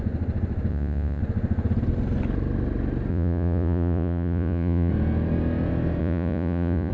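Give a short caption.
Yamaha Grizzly 700 ATV's single-cylinder engine running under way.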